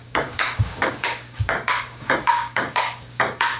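Ping pong ball clicking back and forth between paddles and table in a rally, about four sharp hits a second.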